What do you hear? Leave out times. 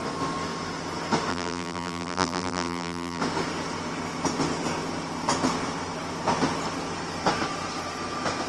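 Class 150 Sprinter diesel multiple unit heard from inside the passenger saloon while on the move: a steady diesel engine and running noise.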